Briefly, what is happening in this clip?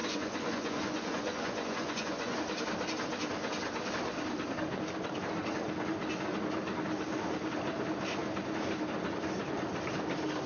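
Westside Lumber No. 12, an oil-fired geared Shay steam locomotive, running and heard from inside its cab: a steady hiss of steam over a constant hum, with scattered clicks and clatter.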